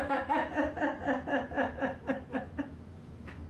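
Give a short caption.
A woman laughing hard.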